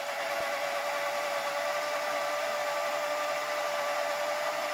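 Countertop blender running at one steady speed, beating raw eggs into a froth, with a steady motor whine.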